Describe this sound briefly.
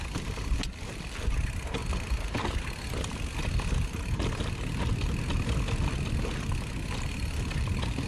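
Wind rumbling over the camera microphone as an electric mountain bike rolls downhill on a dirt and grass singletrack, with tyre noise and the bike's rattles.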